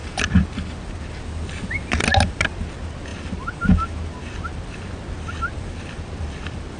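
A quick cluster of sharp clicks and knocks about two seconds in, with a few lighter clicks and a low thump around it, then several faint short bird chirps.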